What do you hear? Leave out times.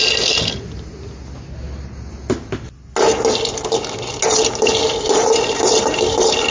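Peanuts rattling and scraping in a kadai as they are stirred while dry-roasting. It comes in two stretches.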